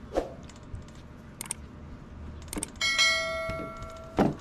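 A few light clicks and knocks, then a bell-like metallic ring that holds for about a second and a half and is cut off by a loud knock.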